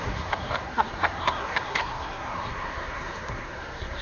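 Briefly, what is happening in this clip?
A hen clucking and small chicks peeping as they forage.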